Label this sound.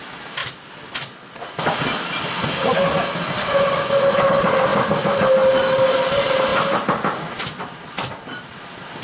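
nail gun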